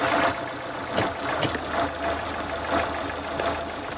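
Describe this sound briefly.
Renault 18 car engine running unevenly with a knocking, the car acting up with a fault that the driver cannot explain.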